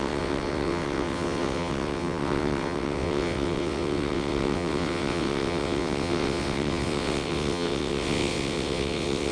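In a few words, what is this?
turboprop aircraft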